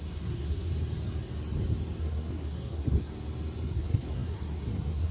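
Longtail boat's engine running steadily at speed, a low drone with water and wind rushing past the hull. One sharp thump a little over halfway through.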